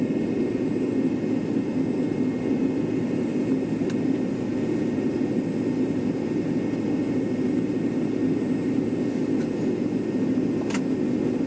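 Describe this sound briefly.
Steady cabin rumble of an MD-83 airliner's aft-mounted Pratt & Whitney JT8D turbofans at low taxi thrust, heard from a window seat right beside the engine, with a faint steady whine above the rumble.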